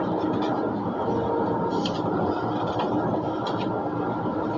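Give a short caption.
Steady running noise inside the passenger cabin of an ICE high-speed train at speed, with a few faint clicks and rattles.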